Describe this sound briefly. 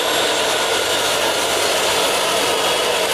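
Makita sliding mitre saw with a new 305 mm crosscut blade running at full speed, a steady high whine over the motor noise, as the blade is lowered into a 4 cm glued-up board of cherry wood.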